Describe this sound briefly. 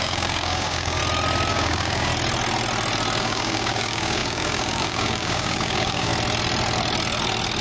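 Diesel tractor engines running steadily under heavy pulling load, with the low engine note shifting slightly in pitch a couple of times.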